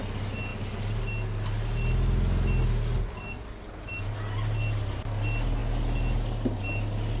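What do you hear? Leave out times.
Bulldozer's diesel engine working, its low drone swelling and easing with the load.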